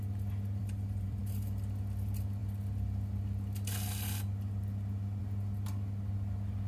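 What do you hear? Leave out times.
Steady low electrical mains hum from the heating system's controls.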